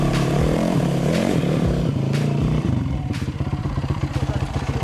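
Yamaha enduro motorcycle engine pulling up at low speed, the revs rising and falling, then settling about three seconds in to a steady idle with an even beat as the bike stops.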